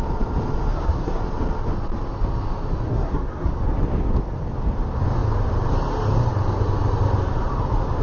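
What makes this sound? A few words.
motorcycle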